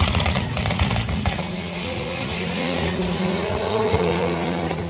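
Two drag-racing cars launching off the starting line and accelerating hard down the strip. A crackling engine and exhaust sound at first, then the engine pitch rises as they pull away, and the sound fades as they get farther off.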